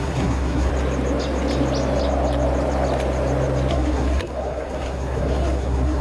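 Outdoor ambience of insects chirping in a steady pulse of about five beats a second, with a few short bird chirps over a low steady hum. The sound changes abruptly about four and a half seconds in.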